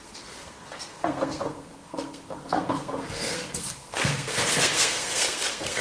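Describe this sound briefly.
Paper towel rustling and crumpling in the hand, with gloved hands brushing and tapping around a canvas on a plastic sheet.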